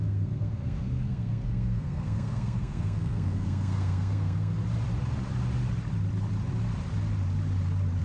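Side-by-side UTV engine running at a steady drone while driving, with a rushing haze of noise over it.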